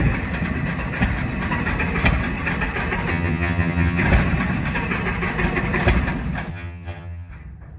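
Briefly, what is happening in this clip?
A Piper Cherokee 180's four-cylinder Lycoming engine being started.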